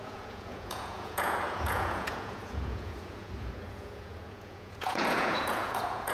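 Celluloid-type table tennis ball clicking sharply as it bounces and is struck, a few separate clicks in the first half. About four and a half seconds in, a sudden, much louder stretch of noise begins, with more clicks in it.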